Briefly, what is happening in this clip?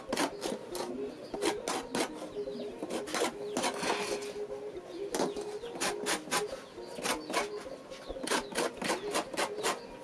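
Lemon rind scraped on a flat stainless-steel grater, zesting.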